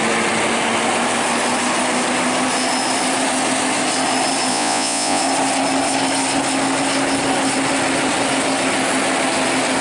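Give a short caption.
Steady rush of road traffic heard from a moving vehicle: bus engines, tyres and wind together.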